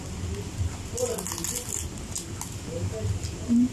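Crisp deep-fried pork skin of a crispy pata crackling as it is broken off by hand, a cluster of crackles about a second in and a few single crackles after.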